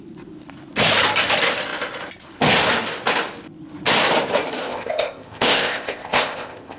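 Metal mesh table clanking and clattering as it is hauled across the ground and set upright: five loud metallic crashes, each fading out over about a second.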